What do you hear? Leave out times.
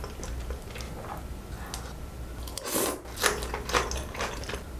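Close-miked eating sounds: bibim noodles slurped in about six short bursts, with chewing and metal chopsticks clicking against the bowls in between.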